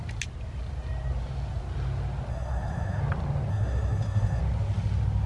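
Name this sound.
vehicle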